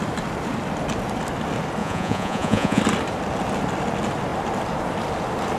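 Steady city street noise of passing traffic, with a brief louder rush about two and a half seconds in.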